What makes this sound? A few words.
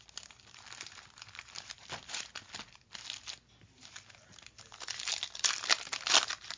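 plastic wrapper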